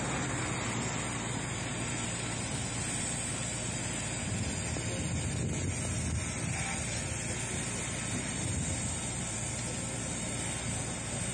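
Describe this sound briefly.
Steady hiss and rush of a fire hose spraying water onto a burnt-out car's hot bodywork, sending up steam, with a low engine hum underneath.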